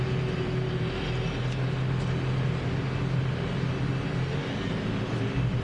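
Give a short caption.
Tractor engine running steadily while driving, heard from inside the cab.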